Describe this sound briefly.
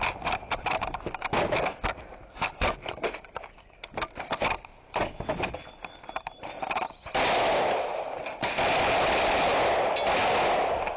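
Close, rapid gunfire from a competitor's rifle and pistol: shots come in quick strings broken by short pauses, loud enough to overload the recording.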